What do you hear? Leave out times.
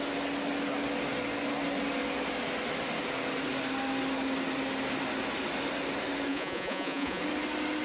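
Hoover Power Scrub Elite carpet cleaner with its hard-floor attachment running steadily while scrubbing a concrete floor. Its motor gives a constant rushing noise with a whine that drifts slightly up and down in pitch.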